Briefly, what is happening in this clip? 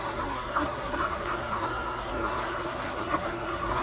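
Drill press spinning a sanding drum while a briar pipe bowl is pressed against it: a steady motor hum under the rasp of wood being sanded, which swells and eases as the pipe is worked against the drum.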